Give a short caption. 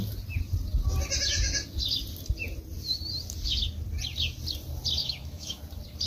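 Small birds chirping over and over in short, high notes.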